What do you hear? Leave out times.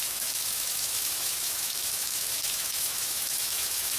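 Heavy thunderstorm rain falling steadily on pavement and parked cars: a dense, even hiss full of small drop ticks.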